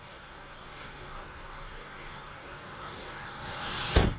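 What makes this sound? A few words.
bang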